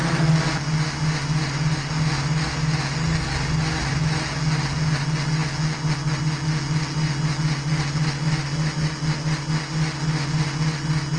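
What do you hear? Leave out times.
Multirotor drone's electric motors and propellers droning steadily, heard through the camera mounted on the drone.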